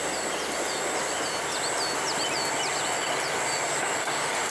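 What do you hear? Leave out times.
Distant diesel train engine drone, a low steady hum that slowly grows louder as the train approaches. Short repeated bird chirps and a steady high-pitched whine run over it.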